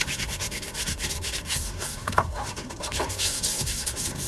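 Stiff nylon bristle brush scrubbing grime off wet engine parts in quick repeated strokes.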